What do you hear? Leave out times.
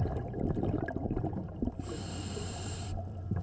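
Scuba diver breathing through a regulator underwater.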